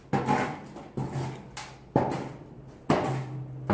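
Hardwood lump mesquite coals being pushed and scraped across a metal fire table with a rebar poker, closer around a cast iron Dutch oven. About five sharp scrapes and knocks come roughly one a second.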